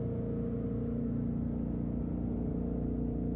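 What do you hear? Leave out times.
A 420 PS jet boat's engine running steadily at cruising speed over water rush.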